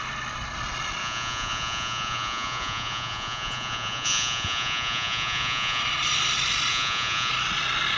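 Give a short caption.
Scale RC semi trucks running, their electric motors and gearboxes giving a whine that rises and falls with speed, with a few short hissing bursts.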